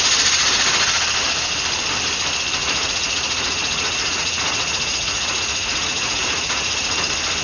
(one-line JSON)
{"title": "Fayette County, TX, USA - Sprinklers & Insects", "date": "2015-06-22 09:00:00", "description": "Recorded during early summer on a humid night in Ledbetter, TX. While I was recording the remnants of rain and the growing chorus of insects, a sprinkler system turned on. Recorded with a Marantz PMD 661 and a stereo pair of DPA 4060's.", "latitude": "30.13", "longitude": "-96.82", "altitude": "136", "timezone": "America/Chicago"}